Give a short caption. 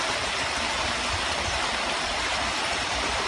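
Light, steady rain falling: an even hiss, with an occasional faint tick of a single drop.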